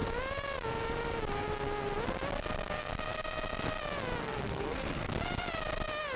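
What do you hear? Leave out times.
Brushless motors (Racerstar BR2205 2300KV) spinning 5-inch three-blade propellers on an FPV racing quadcopter, a pitched whine that rises and falls continuously with throttle.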